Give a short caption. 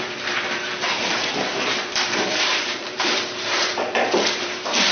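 Black plastic wrap cut with a small knife and peeled off a DTF powder-curing heater: steady crinkling and tearing with scattered knocks against the unit.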